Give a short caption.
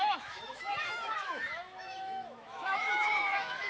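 Several overlapping voices shouting and calling out, none of the words clear.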